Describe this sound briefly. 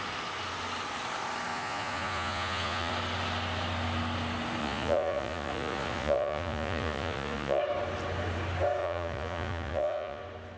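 12 series passenger coaches rolling past with a steady rumble.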